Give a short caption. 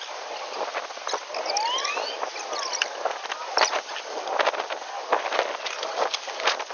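Scrap and rubbish being gathered up: irregular clatter, knocks and rustling throughout, thin and with no low end.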